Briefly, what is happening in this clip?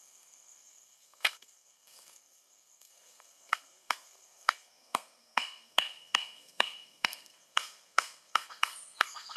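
Short wooden stakes knocked into the soil with a piece of wood.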